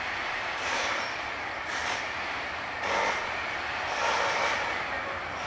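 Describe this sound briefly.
Distant airliner's jet engines on the runway.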